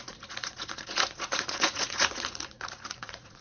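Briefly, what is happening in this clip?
A foil trading-card pack crinkling as it is handled, with intermittent rustles after the box is lifted.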